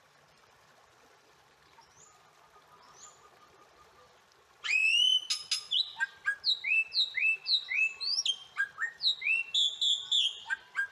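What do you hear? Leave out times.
Bali myna calling.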